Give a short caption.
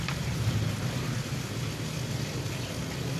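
An engine running steadily somewhere off, a constant low hum without any change in speed.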